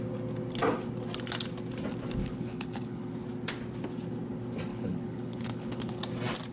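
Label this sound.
handling noise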